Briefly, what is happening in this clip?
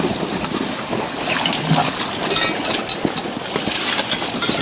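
Water sloshing and gurgling in an ice hole around divers in the water, with scattered knocks.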